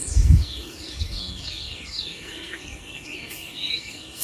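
Birds chirping: a run of quick, high, downward-sweeping notes, several a second, with a low thump about half a second in and a sharp click near the end.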